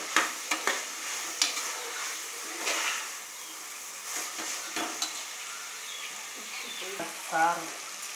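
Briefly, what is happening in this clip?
Metal ladle stirring vegetables sautéing in hot oil in an aluminium pressure cooker: a steady sizzle with irregular scrapes and clinks of the ladle against the pot.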